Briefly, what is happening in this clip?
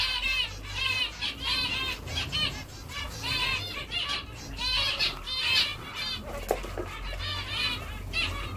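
Aviary zebra finches calling, a near-continuous chatter of short, repeated nasal beeps in quick runs.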